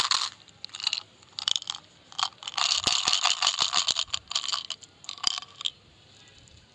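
Plastic flip-top candy container being handled and clicked open, then small round candies rattling and clattering as they are shaken out of it into a palm. The clatter is densest about two and a half to four seconds in, with a few more shakes and clicks after, and stops well before the end.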